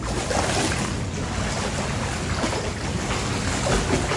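Water splashing from a child swimming freestyle in a pool: irregular splashes of kicks and arm strokes that begin just after the start and carry on steadily. Wind rumbles on the microphone underneath.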